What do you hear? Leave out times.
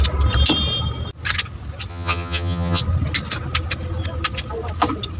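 Irregular sharp clicks and taps of a small knife slitting baby eggplants, with the cut eggplants dropped into a steel bowl of water.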